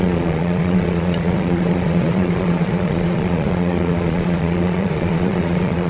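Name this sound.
ventilation fan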